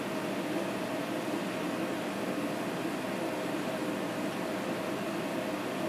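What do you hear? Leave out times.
Steady mechanical hum of bakery equipment, with a faint steady tone in it and no change throughout.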